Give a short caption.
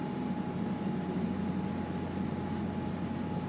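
Passenger ferry's engines droning steadily under way: a low, even rumble with a thin constant whine above it.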